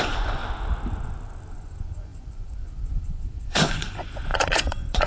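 Keystone KPT722 .22 LR bolt-action rifle firing one CCI Pistol Match round: a single sharp report about three and a half seconds in. It is followed by several quick metallic clicks, the bolt being worked to chamber the next round.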